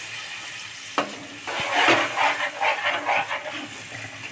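Steel spatula stirring and scraping yogurt-and-spice gravy in a nonstick kadhai over a faint sizzle. There is a tap about a second in, then a quick run of scraping strokes. The curd is kept moving continuously so it does not split before it comes to a boil.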